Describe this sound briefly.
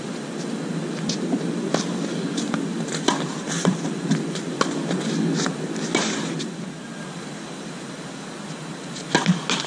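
Tennis ball being hit by rackets and bouncing on a hard court.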